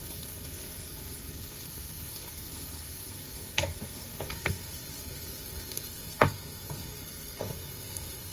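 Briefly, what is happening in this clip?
Beef burger patty sizzling in a hot cast-iron skillet.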